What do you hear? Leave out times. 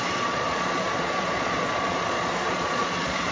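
Handheld hair dryer running steadily, blowing over a freshly bathed dachshund's coat: a constant rush of air with a steady hum and whine.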